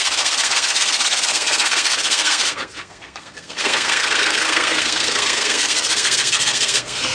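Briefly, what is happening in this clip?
Hands rubbing and sanding a wooden axe handle.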